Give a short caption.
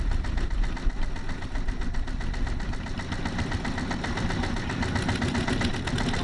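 Single-cylinder diesel engine of a Kubota walking tractor running with rapid, even firing pulses while the tractor sits mired in mud.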